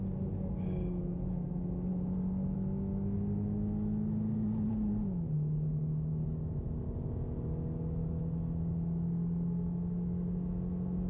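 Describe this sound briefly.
Toyota MR2's engine pulling hard under load at speed, heard from inside the cabin over steady road noise. Its pitch holds or climbs slowly.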